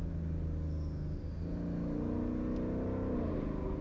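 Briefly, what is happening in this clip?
Ford Mustang V8 engine and exhaust on the move, its pitch rising and falling as it revs up and eases off.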